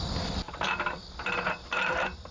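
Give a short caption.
Insects chirping in a steady high trill, with irregular knocks and clatter.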